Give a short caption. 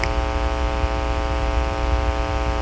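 Steady electrical mains hum with a buzzy stack of overtones over a faint hiss: the background noise of the recording chain.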